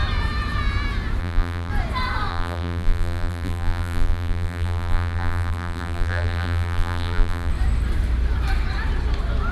National Chung Hsing University, Taichung City - holiday
holiday, Many families are on the grass
29 April, ~16:00